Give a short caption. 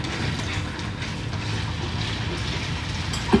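Chicken wings frying in oil in a pan: a steady sizzle.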